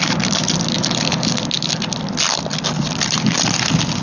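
A 1999 Chelsea FC football card packet being torn open by hand, its wrapper crinkling and crackling irregularly, with a couple of louder rips.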